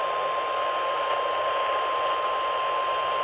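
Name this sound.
radio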